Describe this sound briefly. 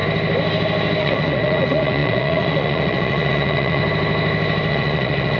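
Diesel engine of a pulling tractor idling steadily, heard from the driver's seat.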